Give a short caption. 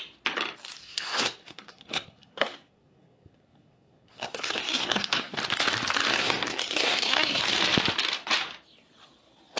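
Tablet packaging being handled and unwrapped: a run of short crinkles, tears and taps from paper and plastic wrappings.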